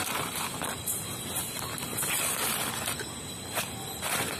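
Soft, scattered rustling and crinkling of a roasted banana-leaf wrapper being pulled open and handled, fading toward the end.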